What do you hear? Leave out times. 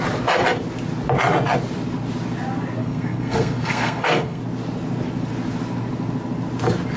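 Large chef's knife chopping raw chicken breast on a cutting board: irregular sharp knocks of the blade against the board, about a dozen, some in quick pairs, over a steady low hum.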